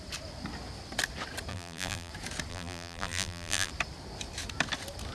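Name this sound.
bamboo cutting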